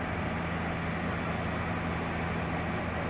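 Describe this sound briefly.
Fire engine's engine running steadily: a constant low rumble with a steady hum.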